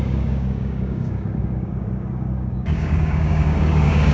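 Car engines running steadily at low revs as cars pass in a slow line, growing louder toward the end as another car draws close. A hiss comes in suddenly about three seconds in.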